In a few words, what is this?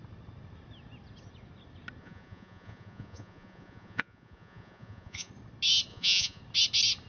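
francolin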